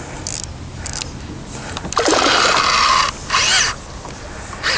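Baitcasting reel's drag buzzing as a hooked northern pike pulls line against it, a run of about a second starting roughly two seconds in, followed by a shorter burst.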